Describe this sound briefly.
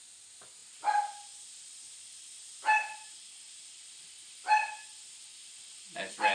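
A dog barking in the background.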